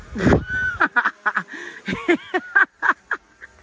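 A person laughing in a quick run of short, high, honking bursts, after a brief loud rush of noise about half a second in.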